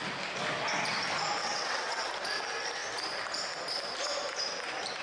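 Basketball game sounds in a gym: sneakers squeak in short high chirps on the hardwood as players run up the court, over a steady background of spectator chatter.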